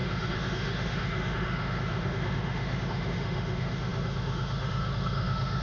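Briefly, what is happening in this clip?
GE ES44AC diesel-electric locomotive engine running as the train approaches slowly: a steady low drone that grows gradually louder.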